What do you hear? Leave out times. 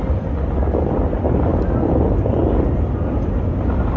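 Steady outdoor rumble of wind and distant city traffic heard from high above the street.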